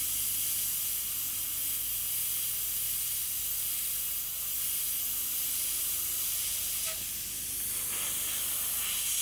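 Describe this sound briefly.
Airbrush spraying paint: a steady hiss of compressed air through the nozzle that swells and fades with each pass.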